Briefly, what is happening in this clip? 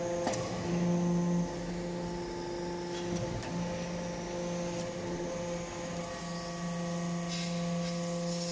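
Hydraulic metal-chip briquetting press running: its hydraulic pump unit gives a steady hum, with a few sharp clicks along the way.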